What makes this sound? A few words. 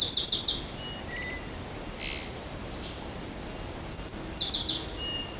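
bird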